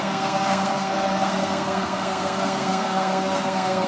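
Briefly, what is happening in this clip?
Claas Jaguar 840 forage harvester chopping maize and blowing it into a trailer, its engine and chopping drum making a steady drone with a few held tones, mixed with the tractor hauling the trailer alongside.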